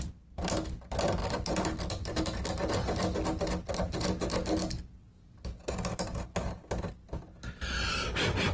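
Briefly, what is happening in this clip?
Hobby knife blade scraping old glue from the binding edge of a 1956 Martin guitar, in many short rasping strokes that come in irregular bursts with brief pauses between.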